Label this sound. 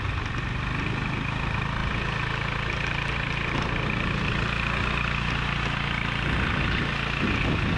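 vehicle engine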